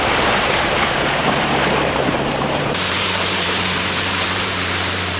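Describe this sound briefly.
Boat engine running steadily under way, with water rushing and splashing along the hull and wind on the microphone.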